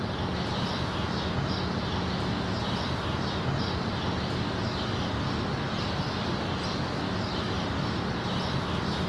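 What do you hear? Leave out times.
Steady background ambience: a constant low hum with faint, short high chirps repeating through it.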